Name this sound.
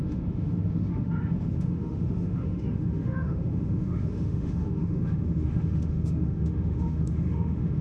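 airliner cabin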